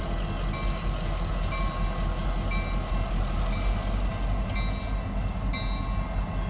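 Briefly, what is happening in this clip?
Railroad crossing warning bell ringing over and over, with flashing signals active, over a steady rumble.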